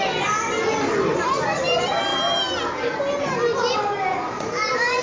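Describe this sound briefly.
A room full of young schoolchildren talking and calling out over one another, a continuous din of high overlapping voices.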